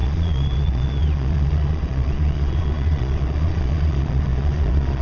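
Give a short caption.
Steady low rumble of a Coast Guard buoy tender's engines as the ship passes close by, mixed with wind buffeting the microphone.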